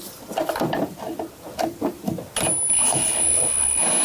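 A few light clicks and taps as the socket is fitted onto a worm-drive hose clamp, then, about two and a half seconds in, a cordless electric ratchet starts running with a steady high whine, loosening the clamp.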